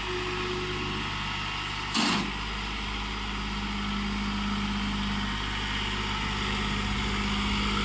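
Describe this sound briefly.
Mahindra Max 26XLT compact tractor's three-cylinder diesel engine running steadily as the tractor moves.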